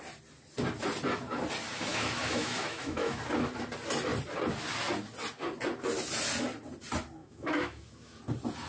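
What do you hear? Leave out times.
Large cardboard box being opened by hand: flaps pulled back and cardboard and packaging rustling, with a series of knocks and scrapes.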